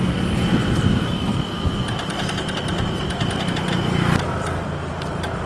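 Motorcycle engine idling steadily at a low level, with a faint, thin high tone behind it that stops about four seconds in.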